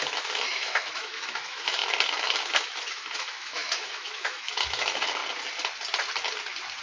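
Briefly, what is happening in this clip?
A steady crackling hiss with many small ticks scattered through it.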